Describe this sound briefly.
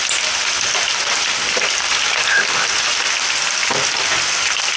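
Raw sausages frying in a thin layer of oil in a nonstick pan.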